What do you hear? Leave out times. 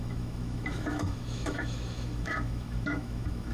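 Scattered light clicks and taps as fingers and small bits of plastic knock inside a garbage disposal's grinding chamber while the debris is fished out by hand, over a faint steady low hum. The plastic bits are what made the disposal sound like something was down there.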